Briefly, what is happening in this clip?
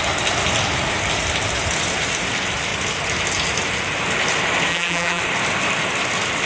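Torrential wind-driven rain pouring steadily in a severe thunderstorm.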